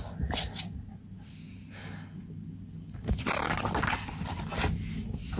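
Pages of a glossy booklet being turned by hand. There is a papery rustle about three and a half seconds in, then a few lighter rustles and taps. A faint low hum runs underneath.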